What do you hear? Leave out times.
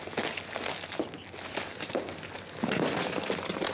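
Irregular rustling, crinkling and small knocks of things being rummaged through.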